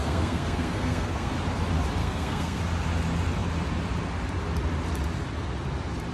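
Steady road noise of a car driving: a low rumble under an even hiss.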